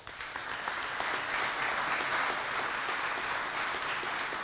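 Audience applauding: many hands clapping, starting suddenly and going on at a steady level.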